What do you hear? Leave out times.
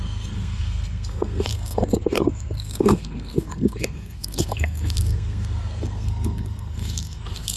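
Close crunching, crackling and rustling as a monkey forages in dry leaf litter and among bits of food on the ground.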